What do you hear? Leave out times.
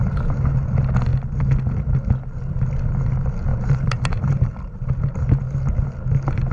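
Mountain bike riding fast over a dirt singletrack, heard from a camera mounted on the bike: a steady rumble of wind and knobbly tyres on the trail.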